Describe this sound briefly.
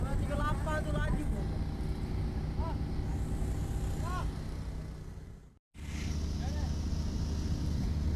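A vessel's marine diesel engine running steadily with a low hum.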